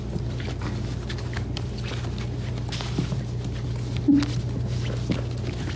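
Mini doodle puppies playing and scuffling, with light pattering of paws and bodies on the floor and blanket over a low steady hum, and one short loud sound about four seconds in.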